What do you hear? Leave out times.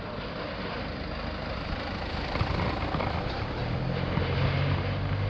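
Steady rushing noise of a bicycle ride over brick paving: wind on the microphone and the tyres rumbling over the bricks, with uneven low buffeting.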